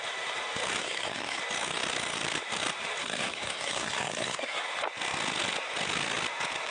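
Bahco carbide-insert hand scraper rasping in short, irregular strokes across the hard, scored cast-iron slide-valve port face inside a steam chest, with one sharp click about four and a half seconds in. The iron is hardened, so each stroke mostly takes off dirt rather than metal.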